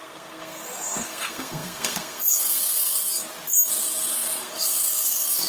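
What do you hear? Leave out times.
CNC lathe cutting a metal part: a steady machine hum under the hiss and scrape of the tool cutting.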